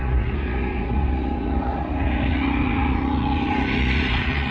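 A distant engine drones steadily, swelling in the middle and easing again toward the end, with one light knock near the start.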